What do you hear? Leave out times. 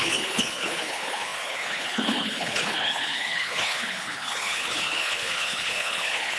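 Several radio-controlled cars racing on a concrete floor, their motors and drivetrains whining, the pitch rising and falling with throttle.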